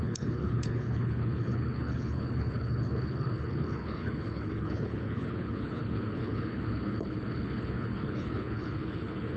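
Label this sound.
road traffic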